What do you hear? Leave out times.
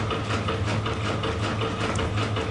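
Jacquard loom running.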